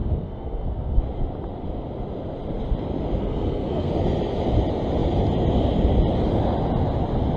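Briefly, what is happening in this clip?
Sea surf washing over coastal rocks, with wind on the microphone.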